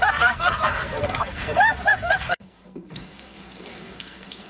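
Excited voices shouting; about halfway through they cut off, and after a short gap a kitchen tap runs steadily into a sink.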